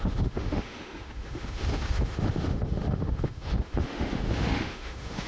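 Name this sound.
snowboard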